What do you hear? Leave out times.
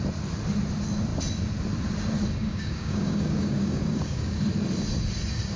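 Railroad tank cars rolling past at speed: a steady, loud rumble of steel wheels on rail with a thin, high wheel squeal running over it.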